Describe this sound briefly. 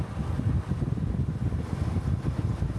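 Honda Cub 125 cc single-cylinder motorcycle running along the road, its exhaust note mixed with wind buffeting on the microphone.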